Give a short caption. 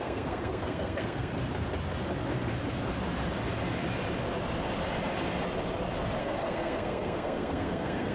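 A double-stack intermodal freight train's well cars rolling past close by: a steady, continuous noise of steel wheels on the rails.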